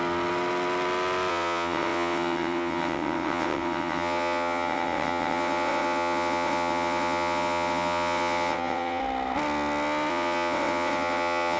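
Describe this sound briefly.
Aprilia Tuono V4 1100 Factory's V4 engine through a baffled Austin Racing GP1R exhaust, heard onboard at track speed. The revs fall and rise through the bends.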